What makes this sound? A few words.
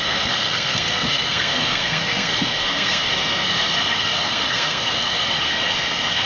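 water tap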